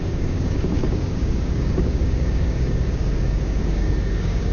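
Steady low rumble of a city bus in motion, heard inside the cabin: engine and road noise.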